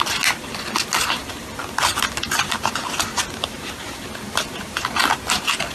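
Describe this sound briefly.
Origami paper crinkling and crackling as fingers press and shape its folds into a bowl.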